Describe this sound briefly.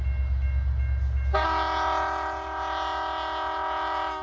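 Air horn of CN SD75i locomotive 5750 sounding a series of blasts of one multi-note chord.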